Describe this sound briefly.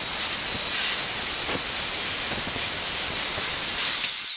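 Evolution metal-cutting circular saw cutting through steel tubing: a loud, steady, high-pitched cutting noise.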